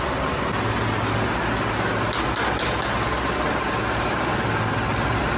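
Steady low room hum with a quick run of four or five sharp clicks about two seconds in, as makeup containers and a brush are handled.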